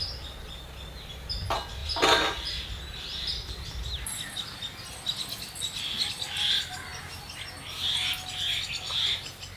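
Small birds chirping and twittering on and off, with a sharp click and then a short noisy knock about one and a half seconds in.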